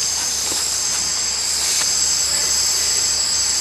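A steady, high-pitched chorus of rainforest insects, with a low, even hum underneath.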